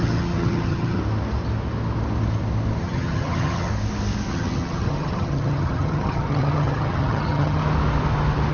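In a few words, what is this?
road traffic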